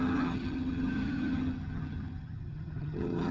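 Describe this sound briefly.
Yamaha motocross bike's engine, recorded on board while riding a dirt track.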